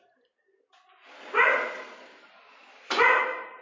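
A dog barking twice, about a second and a half apart.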